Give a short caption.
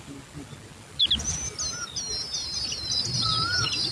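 Tailorbird nestlings begging: long runs of rapid, high, thin chirps with short pauses, busiest while the young gape at a parent at the nest.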